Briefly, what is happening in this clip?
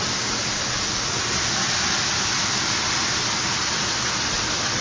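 Steady, even hiss of air moving through a greenhouse, the kind a circulating fan makes, unchanging throughout.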